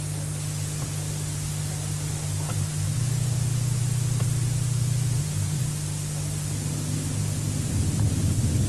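Steady low hum under a constant hiss, with a rougher low rumble building up near the end.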